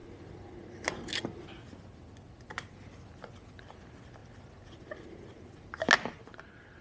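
Screwdriver turning the end-bell screws of a John Deere Model E magneto: a few scattered small metal clicks, with a louder cluster of clicks near the end.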